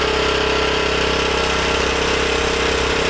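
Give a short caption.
Small portable gasoline generator engine running steadily with no load, free spinning at the speed its governor holds.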